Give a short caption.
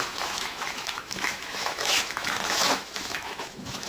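Padded paper mailer envelope crinkling and crackling as hands pull and tear it open, with irregular clicks and a few louder snaps.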